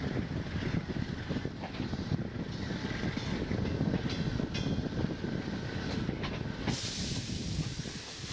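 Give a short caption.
Diesel-hauled passenger train running at speed, heard from the open door of the coach behind the locomotive: steady running noise with wheels clattering over the rail joints.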